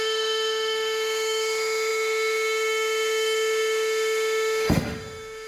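Fire engine air horn held in one long steady blast, a single unchanging pitch with no rise or fall. About five seconds in there is a sudden thump, and after it the horn sounds quieter.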